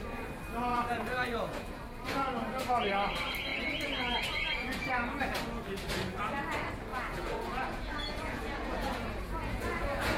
國定路, Yangpu District - Walking in the market
Walking in the market within, Binaural recording, Zoom H6+ Soundman OKM II
Shanghai, China, 22 November 2013